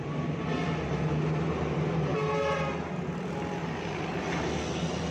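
Steady engine and road noise inside the cabin of a moving vehicle, with a short pitched tone about halfway through.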